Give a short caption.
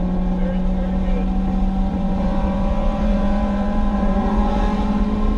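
Acura RSX Type-S's K20 four-cylinder engine pulling hard at high revs under steady throttle, heard from inside the cabin. Its pitch climbs slowly and evenly as the car gains speed.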